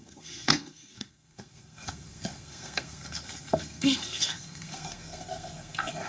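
Small plastic toy horse figurines and stable pieces being handled and moved about, with scattered light clicks and scrapes of plastic on plastic.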